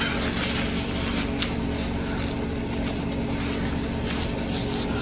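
Soft, close-miked chewing and mouth sounds of someone eating, with a few faint clicks, over a faint steady hum.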